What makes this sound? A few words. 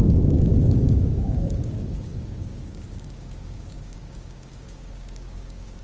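thunder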